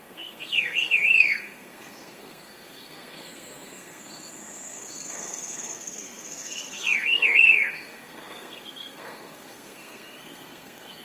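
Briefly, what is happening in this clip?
Wild birds chirping and calling in scrub woodland.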